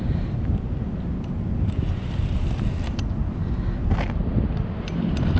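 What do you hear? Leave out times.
Wind rumbling on the microphone, with a few short scrapes and knocks scattered through it.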